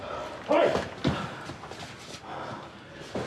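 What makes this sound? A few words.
slam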